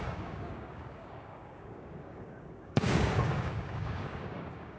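Aerial firework shells bursting. The rumbling echo of one bang fades at the start, and a single loud bang about three seconds in rolls off in a long echo.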